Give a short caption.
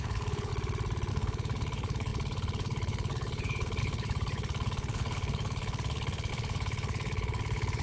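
Miniature diesel-style engine running steadily, belt-driving a small roller press, with an unchanging hum.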